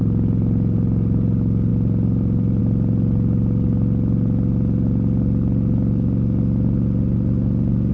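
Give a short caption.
Triumph Scrambler 1200 XC's parallel-twin engine and exhaust running steadily under way.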